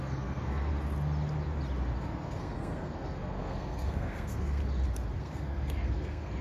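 Cat chewing dried small fish, with a few short, sharp crunches. A steady low rumble runs underneath.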